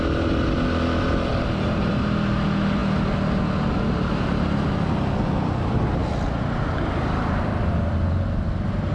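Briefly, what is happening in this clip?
Motorcycle engine running under way, its pitch slowly rising and falling as the speed changes.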